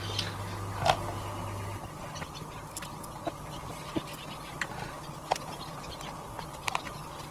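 Small screws being driven into a plastic instrument case with a hand screwdriver: faint, scattered clicks and scrapes.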